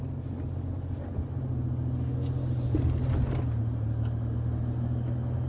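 Steady low hum of a car, heard from inside its cabin.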